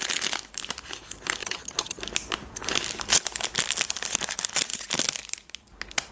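Wrapper of a Milka chocolate-coated ice cream bar crinkling and tearing as it is opened and peeled off the bar. There is a short pause about five seconds in, then a last burst of crinkling.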